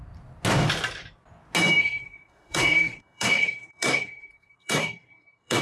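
An aluminium baseball bat strikes the sheet-metal cabinet of a Bosch washing machine seven times, at intervals of about a second. From the third blow on, each hit leaves a short metallic ring.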